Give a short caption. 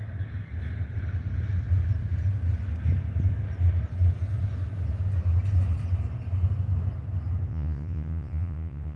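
Loaded double-stack intermodal well cars rolling past on the main line: a steady low rumble of steel wheels on rail.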